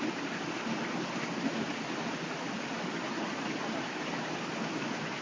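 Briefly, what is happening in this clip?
Heavy rain pouring down steadily, an even, unbroken hiss of the downpour on trees and waterlogged ground.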